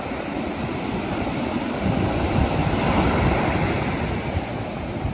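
Ocean surf breaking on a sandy beach, a continuous rushing wash of white water that grows louder in the middle as a wave breaks and spills toward shore.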